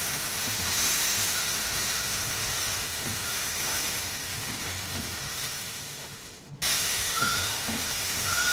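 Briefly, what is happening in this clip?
Sliced peppers, onions and scallions sizzling in hot oil and sauce in a non-stick wok, stirred and turned with a silicone spatula.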